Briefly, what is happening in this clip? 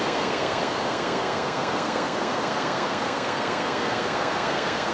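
Sea surf washing onto a sandy beach: a steady, even rush of waves with no single crash standing out.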